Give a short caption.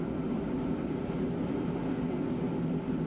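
Electric rack-and-adhesion train of the Matterhorn Gotthard Bahn running steadily on cog-railway track, heard from the front of the train: a loud, even rumble of wheels and running gear with a constant low hum.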